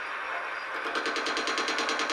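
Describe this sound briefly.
Precision Matthews PM-1127 metal lathe running while the cutting tool takes an interrupted cut on the uneven points of an off-centre scrap piece, a rapid rhythmic clatter as the tool strikes the work each revolution.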